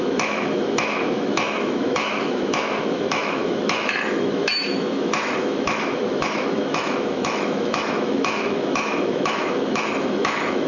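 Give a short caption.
Hammer blows on red-hot steel against an anvil, forging the bar's end into a faceted knob.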